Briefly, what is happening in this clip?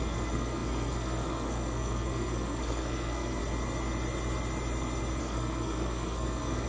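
Haas TL-1 CNC lathe running steadily.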